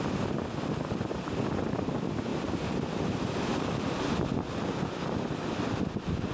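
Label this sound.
wind and surf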